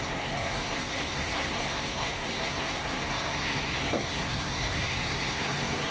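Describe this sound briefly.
Large sawmill band saw running and cutting a red meranti timber as the log carriage feeds it through: a steady saw and machine noise.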